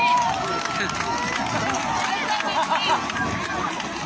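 A large crowd of many voices talking and calling out at once, a steady din with no single voice standing out.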